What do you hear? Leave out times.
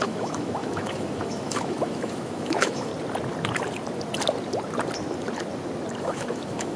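Kayak being paddled on calm water: drips and small splashes from the paddle over a steady hiss of water.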